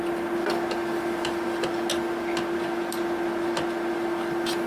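Light, irregular clicks and taps, about half a dozen, as a WD-40 aerosol can and its straw are handled over an opened boombox's switches, over a steady low hum.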